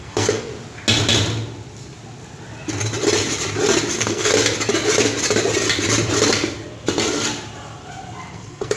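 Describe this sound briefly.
Metal spoon stirring and scraping semolina in hot ghee around the inside of a metal pot as it is roasted, with sharp clicks where the spoon knocks the pot.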